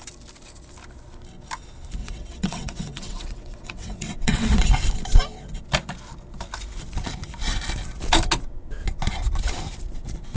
reel to reel tape machine tape and spool handling threading2
handling, machine, reel, spool, tape, thread, threading, up